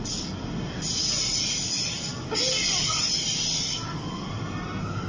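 Sharp hissing: two short hisses, then two longer ones of over a second each, then a lull.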